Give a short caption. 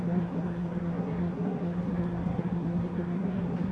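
Federal Signal STH-10A siren sounding the daily noon whistle, holding a steady low tone at full speed.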